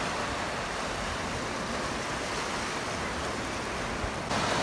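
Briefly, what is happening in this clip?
Small sea waves breaking and washing on the shore: a steady rushing surf hiss that grows louder a few times.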